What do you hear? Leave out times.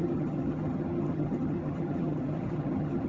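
Steady cabin noise of a Boeing 737-800 in flight: deep, even engine and airflow noise that holds unchanged throughout.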